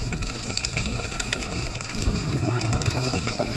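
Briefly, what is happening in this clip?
Underwater noise of scuba divers' exhaled regulator bubbles rushing and gurgling, with a low rumble of water on the camera housing.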